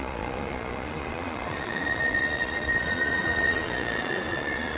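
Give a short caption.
E653 series express electric train moving along the platform, its motor whine slowly falling in pitch.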